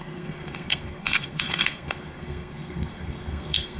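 A Phillips screwdriver turning a small screw back into a motorcycle gas cap lock's metal housing, making a handful of faint metal clicks and ticks, several in a quick cluster around the middle.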